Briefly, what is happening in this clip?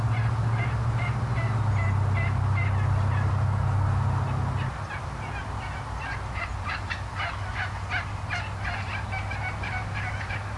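Wild turkey toms gobbling, with repeated rapid rattling runs of notes.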